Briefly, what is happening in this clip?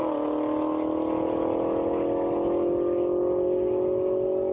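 Stage 4 tuned BMW M5 F10 twin-turbo V8 under hard acceleration.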